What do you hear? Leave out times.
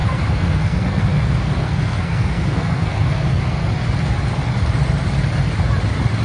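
Many motorcycle engines idling together in a steady low rumble, with wind buffeting the microphone.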